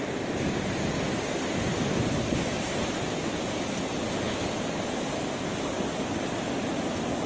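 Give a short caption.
Steady rush of wind and rough surf on a cyclone-whipped sea, with wind blowing across the microphone.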